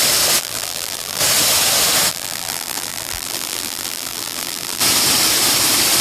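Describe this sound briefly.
A small waterfall pouring over a rock ledge into a creek pool: a steady rushing splash of falling water.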